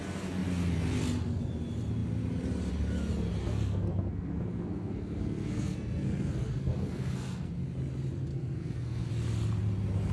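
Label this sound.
motorcycle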